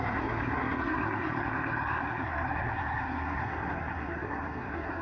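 Belarus 510 tractor's diesel engine running steadily under load while pulling a cultivator through a flooded rice paddy, with the churned muddy water sloshing. The sound eases off slightly toward the end as the tractor pulls away.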